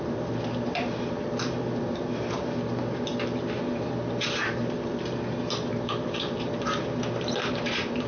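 Wet mouth sounds of a person eating fufu by hand: scattered lip smacks and squelchy chewing, the loudest smack about four and a half seconds in, over a steady low hum.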